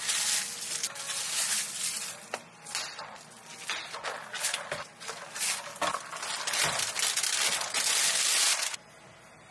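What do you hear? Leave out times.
Clear plastic film crinkling and rustling as it is wrapped around the domed lids of iced takeout cups, with many small crackles and clicks.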